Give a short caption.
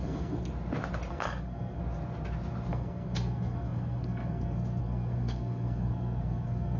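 Close-miked eating sounds: a person biting and chewing food by hand, with scattered mouth clicks and small crunches.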